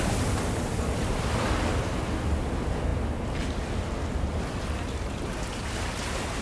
Jay St, Brooklyn, NY, USA - East River waves
The sound of waves, East River, Brooklyn.